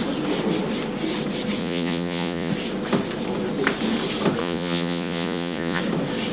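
Whiteboard being wiped with a handheld eraser: repeated rubbing strokes across the board's surface.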